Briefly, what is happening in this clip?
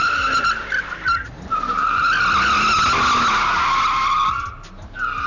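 Mercedes SL65 AMG twin-turbo V12 doing donuts.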